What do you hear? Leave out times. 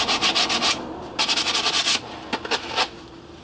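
Hand rubbing-down of the sheet-metal casing of a small caravan oven, an abrasive scraping in quick back-and-forth strokes that prepares the metal for paint. The strokes come in spells.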